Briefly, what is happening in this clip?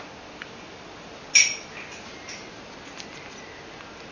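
Pionus parrot eating ice cream from a ceramic bowl: scattered soft clicks and taps of its beak against the dish.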